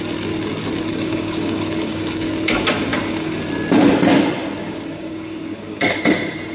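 Sharp metal knocks and clinks of espresso-making gear at the machine, the loudest about three and a half seconds in, over a steady low hum.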